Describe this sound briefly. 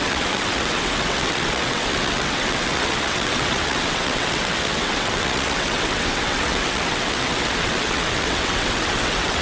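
Steady rush of white water pouring over a low river weir, an even, unbroken noise.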